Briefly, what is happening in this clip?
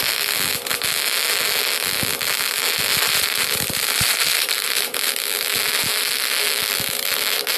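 Millermatic 185 MIG welder arc crackling and hissing as it lays a heavy bead on a cast-iron Dana 60 axle housing.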